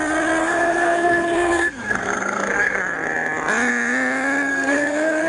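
Small nitro glow-fuel engine of an HPI Savage 4.6 RC monster truck running at high revs with a high, buzzing note. About two seconds in, the revs drop sharply as the throttle comes off, then climb partway back up.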